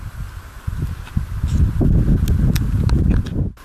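Footsteps and trekking-pole tips clicking on rock, over a low rumble on the microphone. The sound cuts off abruptly near the end.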